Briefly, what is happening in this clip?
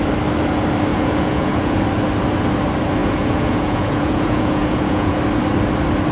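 SBB Re 460 electric locomotive standing at the platform, humming steadily with a constant low tone.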